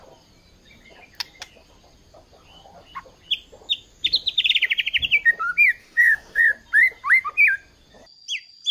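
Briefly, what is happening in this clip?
White-rumped shama (murai batu) singing in bursts of fast, varied whistled and chattering notes, with short pauses between phrases.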